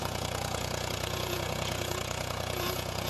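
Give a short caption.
Vintage tractor engine running steadily under load as it pulls a mounted plough through the soil.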